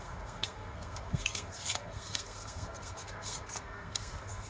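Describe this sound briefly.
Origami paper crinkling and rustling under the fingers as the flaps of a paper ninja star are folded, pressed and tucked in, with irregular small crackles and clicks throughout.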